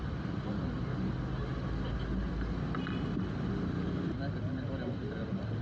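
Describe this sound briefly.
Ambience of a crowded meeting room.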